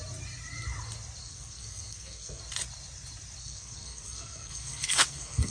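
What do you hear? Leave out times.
Insects trilling steadily in the background.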